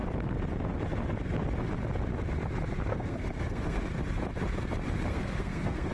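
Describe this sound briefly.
Small motorcycle running at road speed, its engine a steady hum under heavy wind noise on the microphone.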